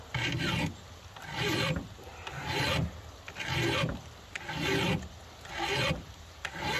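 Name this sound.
chainsaw file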